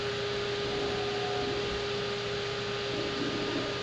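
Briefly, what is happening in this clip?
Steady electric hum and whine of a running pottery wheel.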